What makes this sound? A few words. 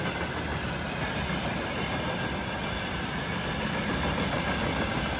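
freight train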